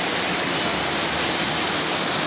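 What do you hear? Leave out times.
Steady rushing noise of street traffic on the road below.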